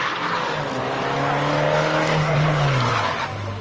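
Race car's engine held at high revs as the car slides through a corner on tarmac, with the tyres scrubbing and squealing. Near the end the engine note falls and the sound fades as the car pulls away.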